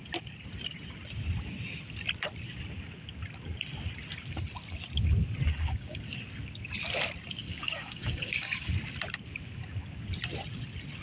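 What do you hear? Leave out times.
Wind buffeting the microphone and river water lapping against a small wooden dinghy in choppy water, with scattered small clicks as a gill net is hauled in over the side by hand.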